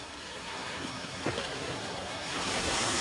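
Small waves washing up onto a sand-and-pebble beach, a steady rushing hiss that grows louder over the last couple of seconds, with a brief knock about one and a half seconds in.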